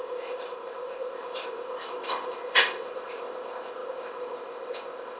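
A steady electrical hum with a few light clicks and knocks, the loudest a sharp knock about two and a half seconds in.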